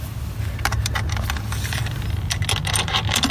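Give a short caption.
Metal awning-mounting hardware (bolts, nuts and steel brackets) clinking and scraping against the awning's aluminium rail as it is fitted by hand, in three spells of rattling.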